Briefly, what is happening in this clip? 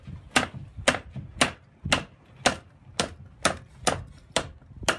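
Ball-peen hammer striking a red-hot steel bar over the edge of an anvil to bend it.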